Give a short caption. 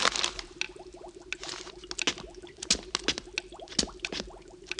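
Newspaper rustling as it is handled, two or three short swells among scattered small clicks and taps, over a steady hum.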